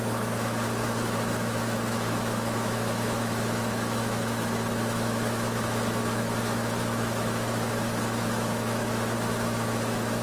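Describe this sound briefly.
Steady low hum under a constant hiss: background room or equipment noise.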